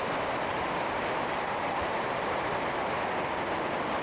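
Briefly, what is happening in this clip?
A flash-flooding river: fast, muddy floodwater rushing past in a steady, unbroken torrent.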